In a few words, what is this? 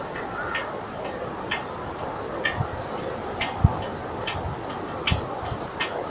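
ticking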